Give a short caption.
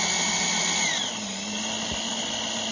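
Half-inch electric drill running at full speed, spinning a Mercury inline-six outboard water pump whose new rubber impeller is fitted with its blades backwards, while the pump jets water into a tub.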